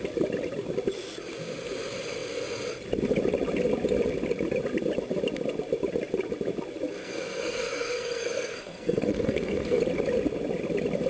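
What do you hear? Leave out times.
Scuba diver breathing through a regulator, heard underwater: a short hiss of each inhalation alternates with a longer spell of rumbling exhaled bubbles, over several breaths.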